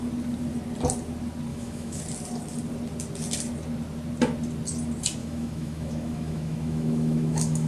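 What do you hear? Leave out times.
A dog chewing and smacking on clementine segments: wet, squishy mouth sounds with many short sharp clicks, over a steady low hum.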